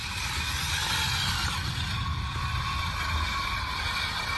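Remote-control model Liebherr wheel loader's electric drive motors and gearboxes whirring steadily as it drives down off a trailer ramp onto dirt, with a low rumble underneath.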